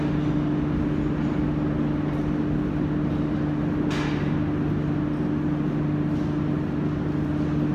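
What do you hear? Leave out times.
Metro station background hum on an empty platform: a steady low drone with two constant pitches under an even rush of noise.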